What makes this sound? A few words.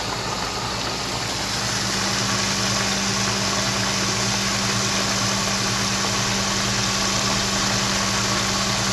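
frying oil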